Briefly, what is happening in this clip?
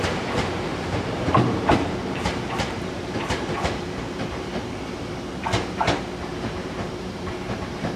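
Tobu 500 series Revaty electric train pulling out of the station past the platform, its wheels clacking over rail joints and points.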